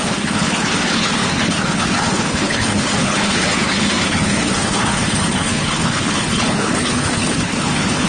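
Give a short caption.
Steady low engine hum, like a motor vehicle idling nearby, under a constant wash of street noise.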